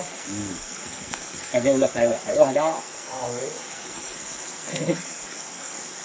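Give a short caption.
Steady, high-pitched chorus of forest insects.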